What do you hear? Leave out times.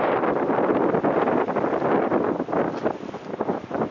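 Wind buffeting the microphone: a loud, steady rush with several brief dips where gusts let up.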